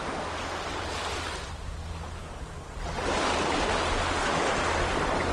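Palms slick with cleansing oil rubbing together: a soft swishing, once briefly about half a second in and then longer and louder from about two and a half seconds in.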